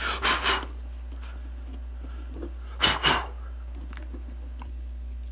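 Paper towel rubbing over a small LCD screen, wiping off dust, for under a second near the start. About two and a half seconds in comes the loudest sound, a short double puff of breath.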